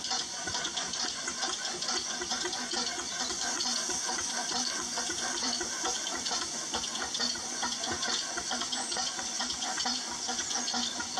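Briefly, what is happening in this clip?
4-inch scale Burrell miniature steam traction engine.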